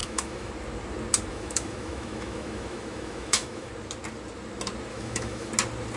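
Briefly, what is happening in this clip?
Irregular sharp clicks and taps, a couple of dozen of them, as a Samsung Galaxy phone's metal mid-frame and the metal clamping bars are fitted into a screen-repair alignment jig, over a steady background hum.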